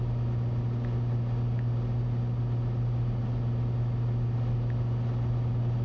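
Cessna 182T's six-cylinder Lycoming IO-540 engine and propeller in a steady cruise drone, heard inside the cabin, with a constant low hum. A few faint ticks sound over it.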